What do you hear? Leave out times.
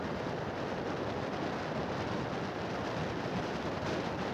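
Steady wind rush over the microphone, mixed with the road and running noise of a vehicle driving at speed on open highway.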